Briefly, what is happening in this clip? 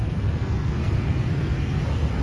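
Busy city street traffic: a steady mix of passing motor vehicles with a strong low rumble.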